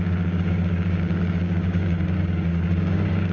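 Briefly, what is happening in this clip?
Quadcopter's electric motors and propellers humming steadily, picked up by the GoPro mounted on the craft.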